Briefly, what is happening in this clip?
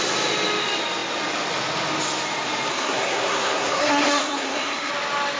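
A lashup of CN diesel freight locomotives (ES44DC, SD75I, SD60, C40-8M and two GP38-2Ws) approaching and passing close by, their engines running and wheels rolling on the rails.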